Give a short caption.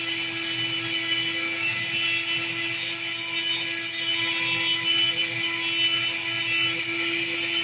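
Small hand-held rotary tool with an aluminum oxide sanding drum, running with a steady whine while it grinds an opal to shape.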